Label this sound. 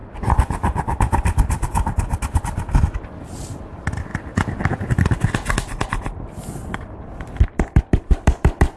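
eyeshadow scraping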